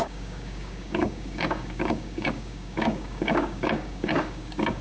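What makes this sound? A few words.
steering linkage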